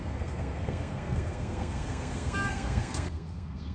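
City street traffic noise: a steady rumble and hiss of cars, with a brief car horn toot about two and a half seconds in. The traffic hiss drops away abruptly a little after three seconds.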